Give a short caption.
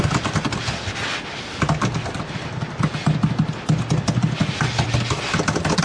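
Typing on a SEON KB01 folding keyboard's scissor-switch (pantograph) keys: a fast, uneven run of soft key clicks.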